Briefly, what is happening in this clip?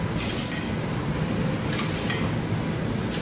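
Pita bread production line machinery running.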